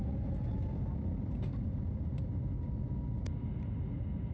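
Cabin sound of an Airbus A321neo's Pratt & Whitney geared turbofan engines spooling up for takeoff: a whine rises in pitch and then holds steady over a loud, steady rumble as the aircraft rolls. A few light clicks of cabin rattle come through in the middle.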